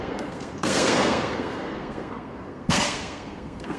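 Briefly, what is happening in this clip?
Aerial fireworks going off.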